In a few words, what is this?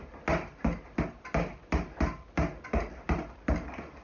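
punching ball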